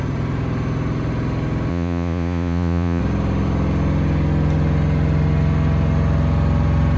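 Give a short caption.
Candy Smart front-loading washing machine in its spin cycle, set to 1400 rpm: a steady, loud motor and drum hum.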